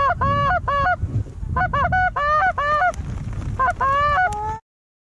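Canada goose honks and clucks in three quick runs of several calls each, with a low rumble underneath. The calls cut off suddenly about four and a half seconds in.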